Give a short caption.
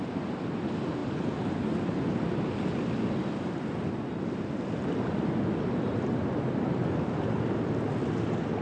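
Wollondilly River in flood, about 5 metres above normal and still rising: fast brown floodwater churning into whitewater with a steady rushing noise that swells and eases a little.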